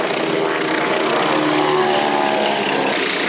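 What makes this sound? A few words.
aircraft engine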